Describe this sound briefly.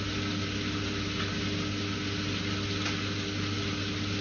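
Siemens Siwamat Perfecta SL washing machine on a delicates wash: a steady hum with a hiss like water.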